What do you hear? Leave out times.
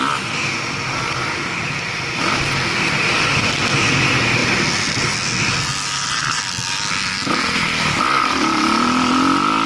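Dirt bike engine, heard on board, revving up and down over and over as the rider works the throttle around a motocross track.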